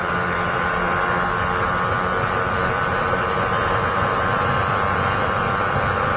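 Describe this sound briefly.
A 150 cc single-cylinder motorcycle engine running steadily at speed, heard from on board the bike.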